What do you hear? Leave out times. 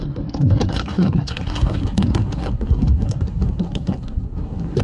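Irregular knocks, clicks and rattles of gear being handled against the plastic hull of a pedal kayak as hands work down by the pedal drive and deck hatch.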